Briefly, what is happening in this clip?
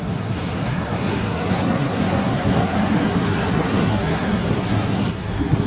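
City street traffic.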